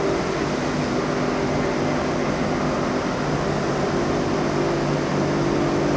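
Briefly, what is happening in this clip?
Motor-driven wire brush wheel running with a steady hum.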